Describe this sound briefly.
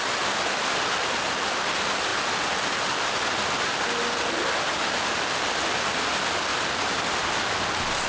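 Steady rain falling, an even hiss throughout.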